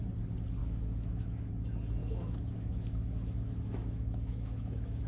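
Low, steady drone of a boat's engine idling, holding one even pitch throughout.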